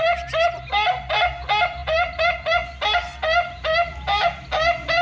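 Chickens calling: a steady run of short, pitched clucks, about four to five a second.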